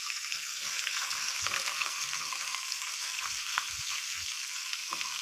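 Steady sizzling of sliced taro frying in a pot with dried anchovies, the sautéing stage before the coconut milk is added.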